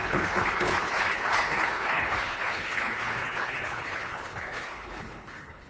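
Audience applauding, the clapping thinning out and dying away over the last two seconds or so.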